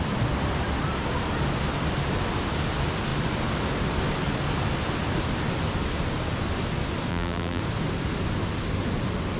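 Waterfall pouring into a rocky plunge pool: a steady, even rush of falling water.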